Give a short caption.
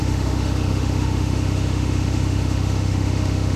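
Porsche 991 Targa 4's 3.0-litre twin-turbo flat-six running through an Fi aftermarket exhaust.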